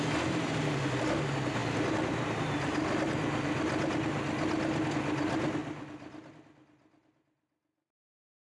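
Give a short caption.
International Harvester hot farm pulling tractor's diesel engine at full throttle pulling the sled.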